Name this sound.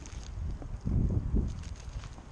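wind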